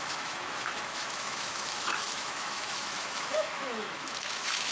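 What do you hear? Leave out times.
Garden hose spray hissing and splattering on wet concrete as a dog plays in the stream.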